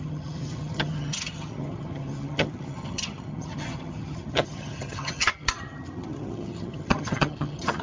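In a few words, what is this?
wrench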